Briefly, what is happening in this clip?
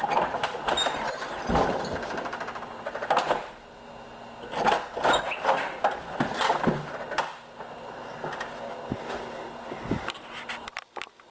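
Irregular knocks, clatters and scraping, with several sharp bangs.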